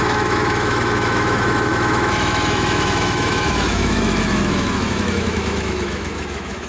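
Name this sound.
generator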